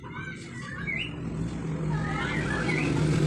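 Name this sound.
vehicle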